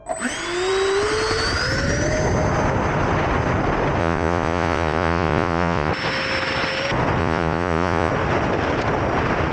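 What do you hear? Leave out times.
E-flite Habu STS's 70 mm electric ducted fan on a 4S battery, heard from on board the jet.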